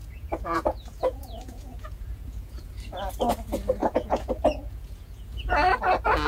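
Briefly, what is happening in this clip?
Baladi (local-breed) chickens clucking in several short runs of calls.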